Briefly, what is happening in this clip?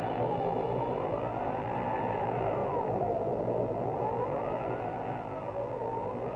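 Film soundtrack.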